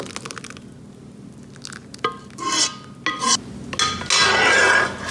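A metal ladle clinking and scraping against a metal pan and bowl as soup is poured out: a handful of sharp clinks, some with a short ring, then about a second of soup pouring and splashing into the bowl near the end.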